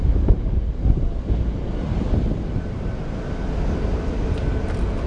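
Strong wind buffeting the microphone in gusts, a heavy low rumble. A faint steady whine comes in about halfway through.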